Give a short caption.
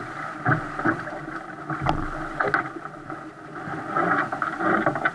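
Hull of a 470 racing dinghy driving through choppy water: rushing, splashing water with irregular surges and short slaps and knocks as waves strike the bow. The sound is muffled, heard from a camera fixed on the foredeck.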